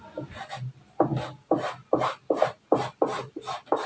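Tailor's chalk scratching on fabric as a curve is sketched freehand: faint, short strokes, about three a second, starting about a second in.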